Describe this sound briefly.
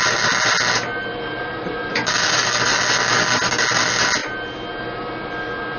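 Wire-feed welder laying short tack welds and beads on the mini bike's steel tubing frame.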